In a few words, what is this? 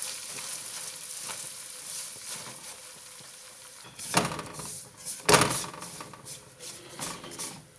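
frying pan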